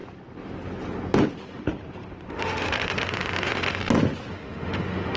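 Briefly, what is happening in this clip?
Aerial fireworks display.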